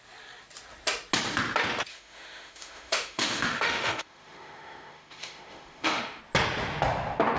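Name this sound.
spin brush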